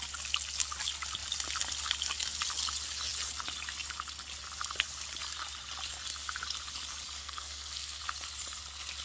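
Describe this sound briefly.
Smoked back bacon frying in a pan over a wood fire: a steady sizzle with scattered pops and spits.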